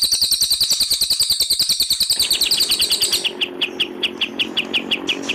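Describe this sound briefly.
Recorded songs of a cililin and a kapas tembak bird taking turns in a loop.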